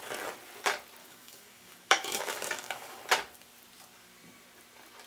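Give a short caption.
Wooden spatula stirring and scraping freshly cooked biryani rice in a metal pot, fluffing it after dum cooking. The scraping comes in irregular bouts with short pauses between.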